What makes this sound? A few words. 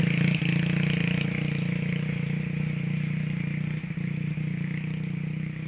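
truck engine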